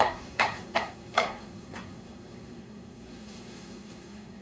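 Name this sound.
knocking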